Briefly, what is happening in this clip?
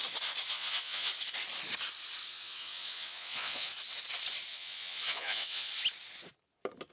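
Compressed-air blow gun with a long nozzle blasting air over freshly washed engine parts.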